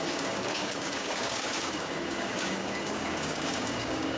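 Inside a moving bus: the engine runs steadily under road noise, with scattered clicks and rattles from the cabin fittings.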